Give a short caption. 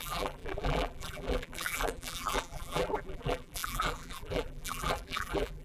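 Crushed ice being bitten and chewed.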